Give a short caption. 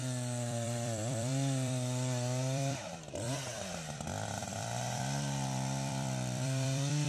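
Two-stroke chainsaw cutting through lake ice at high revs, its pitch sagging and recovering again and again as the bar loads up in the cut.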